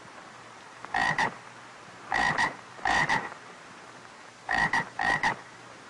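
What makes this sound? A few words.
frog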